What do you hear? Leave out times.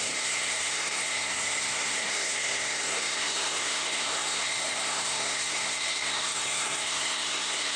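Small one-gallon, one-horsepower micro shop vac with a bypass motor, running steadily with a high, even whine.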